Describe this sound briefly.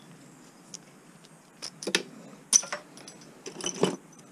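Pieces of scrap copper clinking and clattering as they are picked out and tossed into buckets and a plastic tote during sorting.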